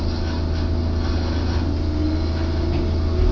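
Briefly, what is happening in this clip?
Echizen Railway train running, heard from inside the car.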